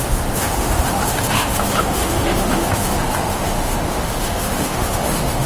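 Two poodle puppies play-wrestling over a plush toy on grass: quick scuffling and rustling with soft dog noises, and one short steady note about one and a half seconds in.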